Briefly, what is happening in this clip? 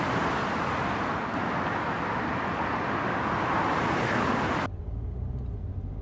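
Semi-truck on the road.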